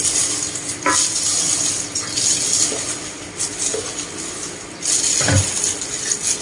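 Kitchen utensils and dishes clinking and scraping, with a rustling hiss throughout. There is a sharp knock about a second in and a heavier thud about five and a half seconds in.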